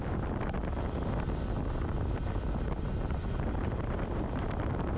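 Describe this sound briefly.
Wind buffeting the microphone of a fast-moving open motorboat, over the rush of its engine and wake.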